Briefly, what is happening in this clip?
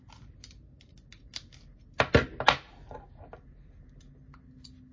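Small metal clicks and scrapes of needle-nose pliers working on the rear of a gas-blowback rifle bolt.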